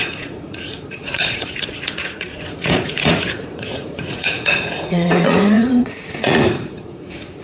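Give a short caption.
A metal spoon or utensil clinking and scraping against a mixing bowl while cake batter is stirred, with irregular sharp knocks of kitchenware.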